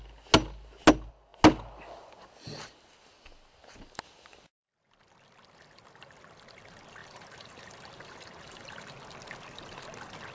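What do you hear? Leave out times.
A hammer driving a large nail into rough wooden planks.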